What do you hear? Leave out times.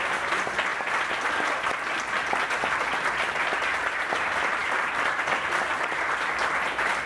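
A roomful of people applauding: dense, steady clapping that holds at the same level throughout.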